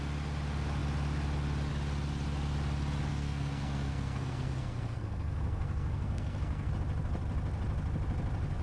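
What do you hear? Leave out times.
Jodel DR1050's piston engine held at a burst of power.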